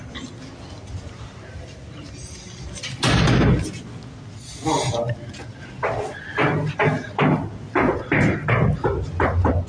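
A heavy door thump about three seconds in, then a run of short knocks, about two or three a second, on a glass door in the last few seconds.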